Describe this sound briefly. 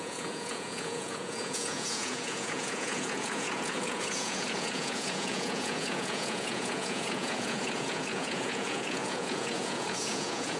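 Automatic chocolate-coated wafer feeding and packing line running.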